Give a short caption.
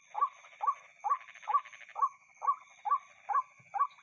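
White-breasted waterhen (ruak-ruak) call.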